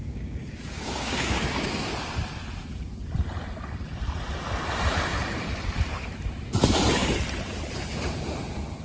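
Small waves washing onto a sandy beach, the wash swelling and ebbing every couple of seconds with a stronger surge about six and a half seconds in. Wind buffets the microphone.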